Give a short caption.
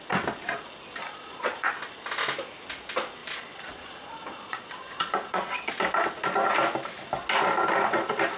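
Plastic casing parts of a Synology DS115j NAS being handled and fitted together, a scattered series of clicks, taps and knocks.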